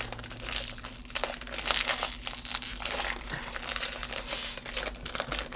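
Foil wrapper of a mystery wand pack crinkling and crackling unevenly as hands pull and twist at it, trying to tear it open.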